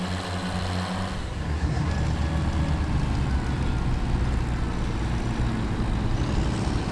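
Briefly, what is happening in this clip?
Oliver 880 tandem tractors, two six-cylinder engines running steadily under load while pulling a moldboard plow.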